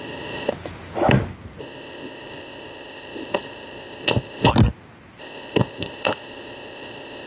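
A scattered series of sharp clicks and knocks, about eight in all. The loudest come about a second in and again around four and a half seconds in, with a cluster of smaller ones in between and after.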